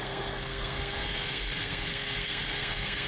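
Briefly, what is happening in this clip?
Sport motorcycle riding at road speed: wind rushing over the camera with a steady engine drone underneath, easing off briefly a few times.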